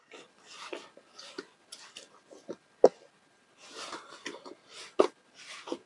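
Hands kneading flour dough: irregular soft squishing and rustling, with a sharp crack about two and a half seconds in (the loudest sound) and another a couple of seconds later.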